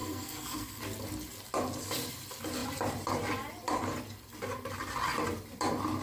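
A long metal utensil stirring and mashing thick tomato paste into fried onions in a metal pot, scraping the bottom. It knocks sharply against the pot several times: once about one and a half seconds in, a few times around the middle, and once more near the end.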